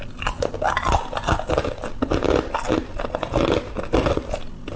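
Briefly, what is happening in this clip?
Hard ice cubes crunched and chewed between the teeth, a rapid run of sharp cracks and grinding that keeps going without a break.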